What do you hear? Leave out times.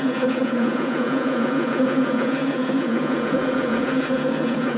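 Chinese mini lathe running steadily with a boring tool taking a pass inside the bore, a constant motor-and-gear hum with no change in speed.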